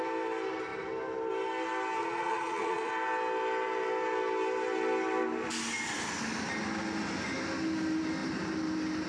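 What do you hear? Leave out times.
Amtrak passenger train's locomotive horn sounding for a grade crossing: a long blast fading out, a short one.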